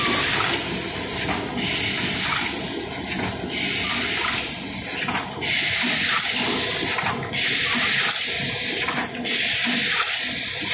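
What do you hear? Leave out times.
Automatic take-out food box forming machine running, with its iron-wire-handle unit working.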